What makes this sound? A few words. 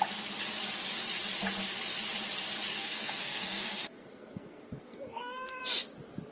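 cat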